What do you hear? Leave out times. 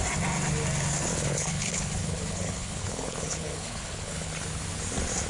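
Mother cat purring steadily while her newborn kittens nurse.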